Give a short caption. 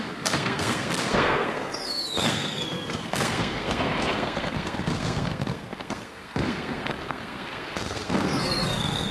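Fireworks going off.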